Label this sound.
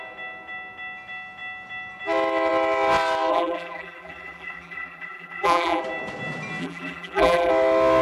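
train horn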